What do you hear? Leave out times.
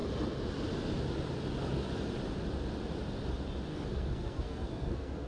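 Sea surf washing onto a rocky shore, with steady wind noise on the microphone.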